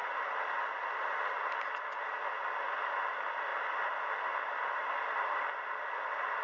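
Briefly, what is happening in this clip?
Kenwood R-2000 communications receiver's speaker giving a steady, narrow hiss of band static.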